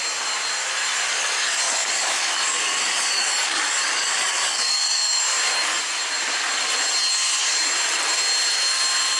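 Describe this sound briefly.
Cordless stick vacuum cleaner running with a steady high whine over its rushing airflow.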